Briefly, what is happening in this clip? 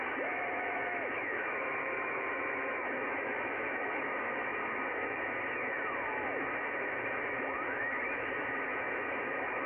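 Icom IC-R8500 receiver in upper-sideband mode on the 2-metre band, giving a steady hiss of band noise as the tuning dial is turned.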